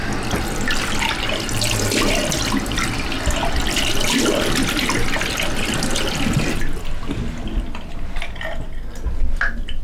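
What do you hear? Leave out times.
Bathroom sink tap running into the basin.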